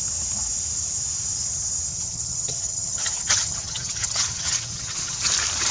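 Steady high-pitched insect drone, with dry leaf litter crunching and rustling in irregular bursts from about three seconds in as a macaque moves across it.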